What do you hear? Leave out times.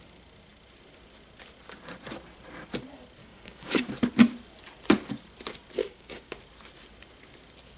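Sticky slime being kneaded and stretched by hand as clay is worked into it.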